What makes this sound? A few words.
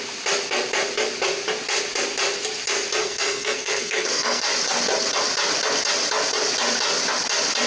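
pest repeller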